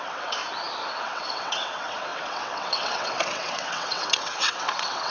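Outdoor background with a steady low rush, over which come a few short, thin, high bird chirps and some faint clicks.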